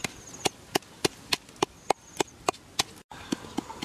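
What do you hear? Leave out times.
Chopping with a blade.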